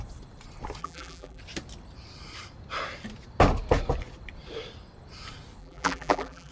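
A man's strained, breathy gasps and grunts of pain, mixed with scuffs and thumps. The loudest is a heavy low thump about three and a half seconds in, and another burst of breaths and knocks comes about two and a half seconds later.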